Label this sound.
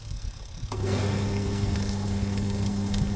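washing machine motor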